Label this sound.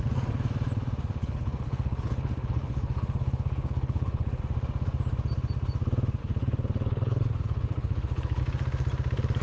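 motorcycle engine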